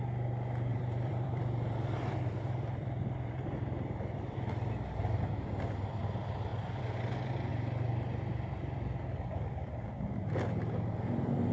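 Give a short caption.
Motorcycle engine running steadily while riding along a street.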